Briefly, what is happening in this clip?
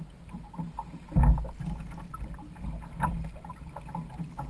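Water sloshing against the hull and outrigger floats of a Hobie Adventure Island sailing kayak under way, with scattered knocks and clicks from the boat and fishing gear.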